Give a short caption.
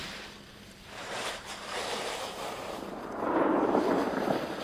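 Skis carving and scraping across hard snow, heard as rushes of hiss as racers pass.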